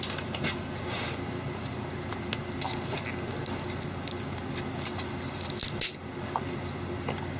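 Hard printed-plastic printer brackets handled in the fingers: light clicks and taps, then two sharp clicks close together about five and a half seconds in, over a steady low hum.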